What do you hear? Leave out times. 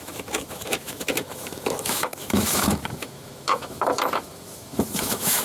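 Socket ratchet clicking in quick runs as two 8 mm bolts are backed out of a purge valve's mounting bracket, broken by a few louder rustles and knocks of handling.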